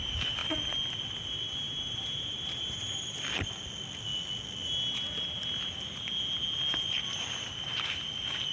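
Steady high-pitched drone of insects calling in the undergrowth, holding one shrill tone throughout. A single sharp click about three seconds in, with a few fainter ticks.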